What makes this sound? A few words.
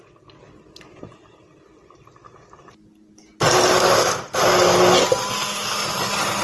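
immersion blender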